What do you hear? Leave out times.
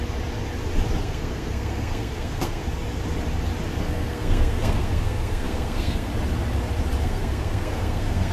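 Inside an MAN Lion's City articulated bus with a biogas engine, pulling away from a stop.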